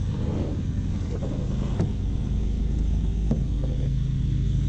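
A motor engine running steadily with a low, even hum. Two knocks sound about two and three and a half seconds in.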